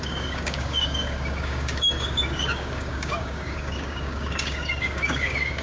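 Turbo Systems hinged steel-belt chip conveyor running: a steady low hum from the gear motor, with scattered clicks and brief high squeaks from the belt. One click about two seconds in is the loudest.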